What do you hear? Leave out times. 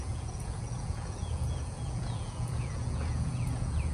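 Outdoor ambience: a steady low rumble under a steady high insect drone.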